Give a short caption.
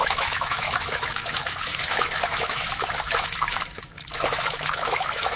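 Hand splashing and scrubbing a plastic doll in a basin of foamy, soapy water: continuous sloshing, dripping and bubbling.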